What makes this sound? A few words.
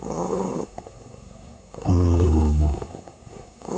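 cat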